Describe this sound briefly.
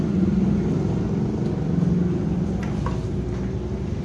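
A wooden window sash set down on a tiled floor.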